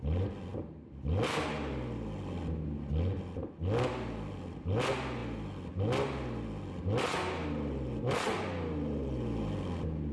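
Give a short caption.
Supercharged 3.0 V6 of an Audi S5 through an ARMYTRIX valvetronic cat-back exhaust, revved over and over in short sharp throttle blips.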